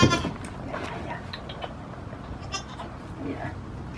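A goat bleats once, a short call at the very start, the loudest sound here. A fainter, higher call follows about three seconds in.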